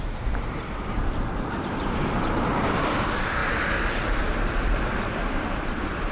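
A car passing on the road, its tyre noise swelling to a peak about halfway through and then fading away.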